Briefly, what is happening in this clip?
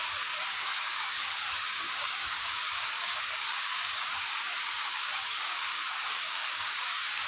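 Waterfall's steady rushing hiss, the sound sitting high with almost no low rumble.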